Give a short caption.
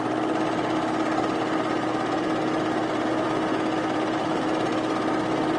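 8mm film projector running, a steady mechanical whir and clatter of the motor and film transport.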